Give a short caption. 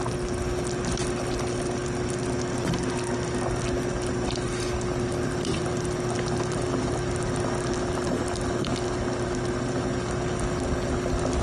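A pot of chicken tinola broth simmering, with small drips and splashes of liquid over a steady low hum. A few sharp clicks are scattered through it.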